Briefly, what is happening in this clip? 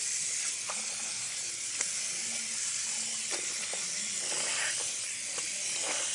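Tap water running steadily into a bathroom wash basin, with scattered clicks and knocks of things being handled at the sink.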